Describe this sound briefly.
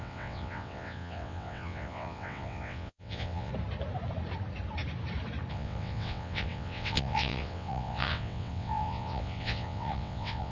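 A flock of domestic turkeys calling and gobbling over a steady low rumble.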